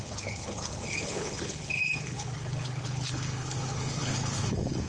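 A steady low engine hum, with a few short high chirps in the first two seconds and a thump near the end.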